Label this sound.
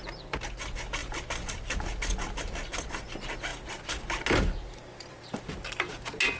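hacksaw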